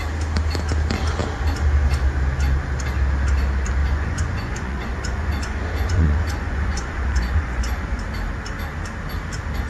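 Antique Japy Frères French mantel clock's 8-day pendulum movement ticking faintly and evenly at a quick pace, over a low rumble. One sharper click stands out about nine and a half seconds in.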